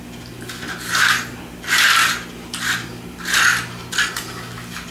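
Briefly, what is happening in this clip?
HO-scale slot cars running on a plastic slot-car track.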